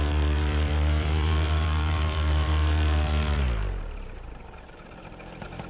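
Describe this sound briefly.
Paramotor engine and propeller running loud and steady at high throttle.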